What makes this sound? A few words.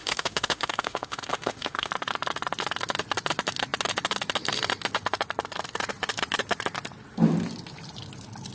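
water pump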